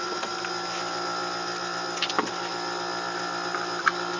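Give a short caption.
Dehumidifier compressor running with a steady electrical hum, while the blower fan, which should be spinning, stays still.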